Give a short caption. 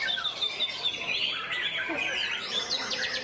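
Many caged white-rumped shamas singing over one another: a dense, unbroken tangle of whistles, chirps and fast rattling trills.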